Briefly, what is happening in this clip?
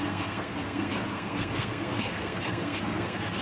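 Pen scratching faintly on notebook paper in short, irregular strokes as handwriting is written, over a low steady hum.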